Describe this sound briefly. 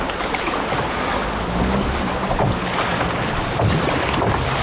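Fast river water rushing and splashing around a canoe running choppy current, with wind buffeting the microphone. Scattered thumps.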